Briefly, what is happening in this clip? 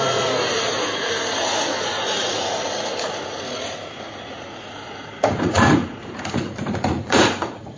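ELC children's toy vacuum cleaner switched on.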